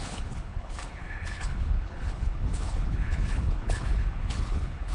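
Footsteps walking through dry leaf litter on a forest trail, a crunch about every two-thirds of a second, over a steady low rumble.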